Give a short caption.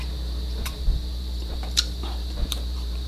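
A person eating close to the microphone: chewing with scattered soft mouth clicks and smacks, over a steady low hum.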